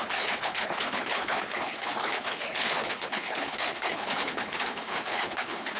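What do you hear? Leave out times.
Hail pelting down on leaves, ground and puddles: a dense, continuous patter of sharp ticks.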